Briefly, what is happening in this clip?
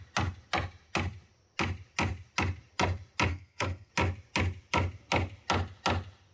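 Steel hammer driving nails into wooden boards.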